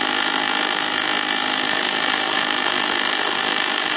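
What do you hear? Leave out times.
AC MIG welding arc on aluminum, from a Lincoln Power Wave S350 feeding 3/64-inch 4043 wire in straight argon.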